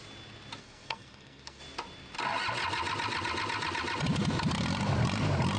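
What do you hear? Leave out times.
Toyota Hilux diesel engine on a test pallet being started for the first time: a few clicks.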